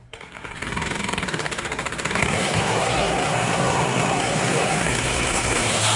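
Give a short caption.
Hammer drill with a masonry bit boring through ceramic wall tile.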